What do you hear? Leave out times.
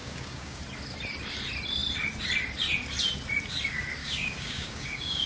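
Steady rain falling.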